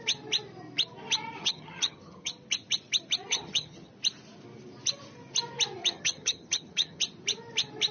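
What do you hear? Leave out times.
Siri-siri kecil calling.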